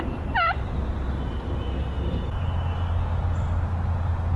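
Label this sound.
wild turkey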